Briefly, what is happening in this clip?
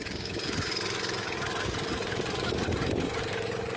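Garden tractor's small engine running steadily as it tows a trailer.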